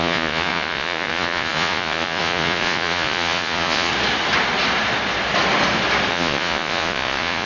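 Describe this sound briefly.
Freight train of railway tank wagons rolling past, with a steady rumble and louder bursts of wheel clatter now and then as wheelsets cross rail joints.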